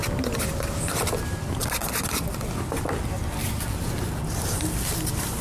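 Food being handled and eaten: scattered crinkles and clicks, densest about two seconds in, over a steady low background hum.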